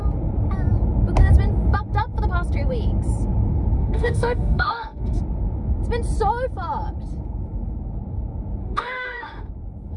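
Steady road and engine noise inside a moving car's cabin, with a woman's voice breaking in with short non-word vocal sounds several times, the last one falling in pitch near the end.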